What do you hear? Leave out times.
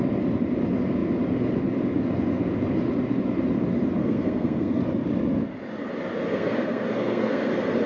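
Alkota diesel-fired radiant heater running, its burner and blower making a steady deep rumble.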